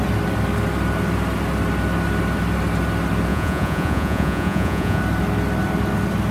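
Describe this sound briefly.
Heavy farm machinery engines running steadily.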